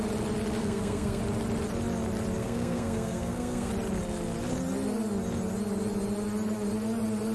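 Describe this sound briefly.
DJI Mavic Pro quadcopter's propellers whining loudly and steadily close to the microphone, the pitch wavering now and then as the drone manoeuvres and descends.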